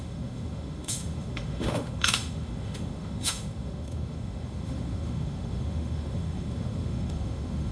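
A few sharp clicks and light knocks from handling an Avet LX Raptor fishing reel, over a steady low hum; the clicks stop a little under three and a half seconds in.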